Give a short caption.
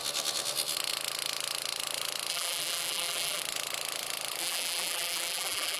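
Homemade pneumatic hand engraver, driven by a converted tire-pump compressor that pulses air up and down to its piston, chattering rapidly and steadily as the graver cuts into an aluminium shift knob.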